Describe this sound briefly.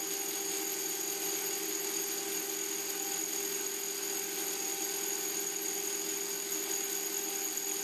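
Three SDS-max rotary hammers (SIMKO, DeWalt D25700 and Bosch GBH 8-45 DV) running together, hammer-drilling into a block of stone.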